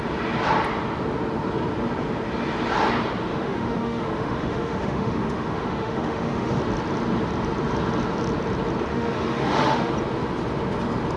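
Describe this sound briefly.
Steady engine and tyre noise of a car driving along a road, heard from inside the cabin, with a faint steady hum and a few brief swells.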